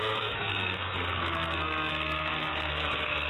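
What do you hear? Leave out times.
Yamaha R6 inline-four sport-bike engine heard on board at high revs on track, its pitch climbing under acceleration and falling back several times as the throttle closes and gears change.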